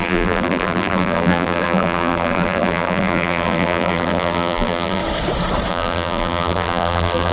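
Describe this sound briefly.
Small garden waterfall spilling into a pond: a steady rushing splash, heard with the camera at the water's surface.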